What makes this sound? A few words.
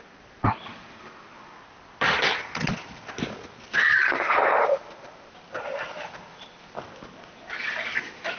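animal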